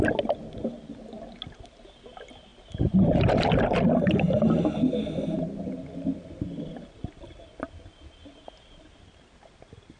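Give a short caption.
Scuba diver's breathing heard underwater.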